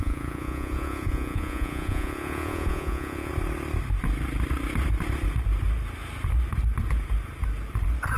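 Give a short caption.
Honda ATC350X's single-cylinder four-stroke engine running as the machine is ridden.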